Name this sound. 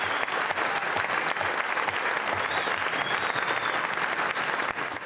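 applause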